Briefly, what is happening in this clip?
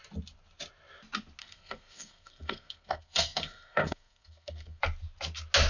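A thin metal tool prying and scraping under the old handle scales of a rusty machete.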